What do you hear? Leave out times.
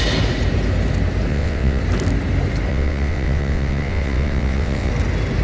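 Steady low rumble of heavy diesel engines.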